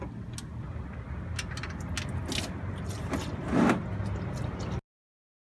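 Oil drain plug being unscrewed by hand from the oil pan, with small metallic clicks, then used engine oil streaming into a plastic catch pan and a louder clatter about three and a half seconds in. The sound cuts off abruptly near the end.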